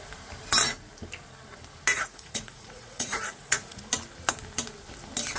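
Steel spoon stirring chopped onions frying in oil in a kadhai: a steady low sizzle with sharp, irregular clinks and scrapes of the spoon against the pan, starting about half a second in.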